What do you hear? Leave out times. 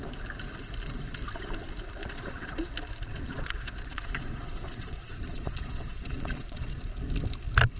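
Muffled rush and slosh of water heard by a camera held underwater.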